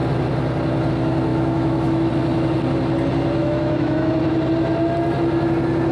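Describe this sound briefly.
Diesel railcar running under power and gathering speed, heard from inside the passenger cabin. A steady engine drone underlies a whine that climbs slowly in pitch several times over.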